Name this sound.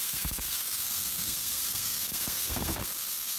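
steam locomotive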